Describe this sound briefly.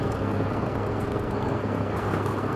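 A vehicle engine running steadily at idle, a constant low hum with a few faint clicks over it.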